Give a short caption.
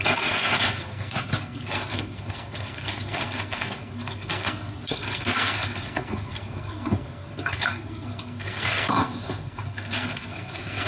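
Kitchen handling sounds: scattered knocks and clinks of dishes and utensils.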